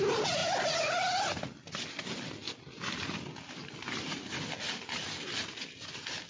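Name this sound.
zipper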